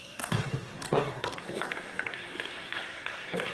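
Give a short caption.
Table tennis ball clicking sharply off the bats and table in an irregular run of ticks.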